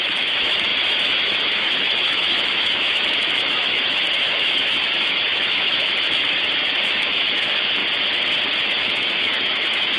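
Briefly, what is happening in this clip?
Loud, steady engine and wind noise inside a small airplane's cabin in flight, a constant drone with no change in pitch.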